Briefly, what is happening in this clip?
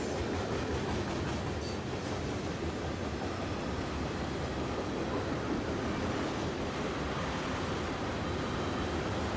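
A freight train of tank cars, covered hoppers and gondolas rolling past: a steady rumble of steel wheels on rail.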